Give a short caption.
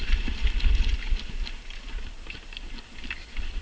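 Mountain bike riding fast down a dirt trail strewn with dry leaves: tyre noise with scattered clicks and knocks of the bike rattling over bumps, under a gusty low rumble of wind buffeting the microphone.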